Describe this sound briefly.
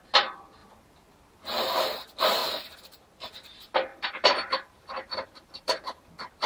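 Metal parts on a bicycle wheel hub being handled and fitted by hand.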